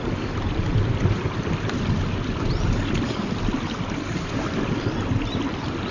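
Spotted seal grunting in low, irregular rumbles as it gnaws and pushes its muzzle into packed snow.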